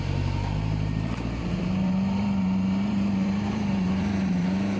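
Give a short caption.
Engine of a caged off-road buggy revving as it drives up a steep dirt bank.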